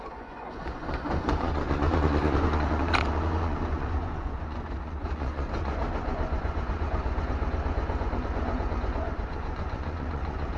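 T-25 Vladimirets tractor's two-cylinder air-cooled D-21 diesel catching about half a second in, running up briefly, then settling to a steady pulsing idle. A single sharp click sounds a little over two and a half seconds in.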